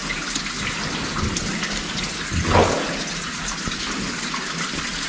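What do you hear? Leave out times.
Water trickling and dripping, a steady splashing hiss with small drips.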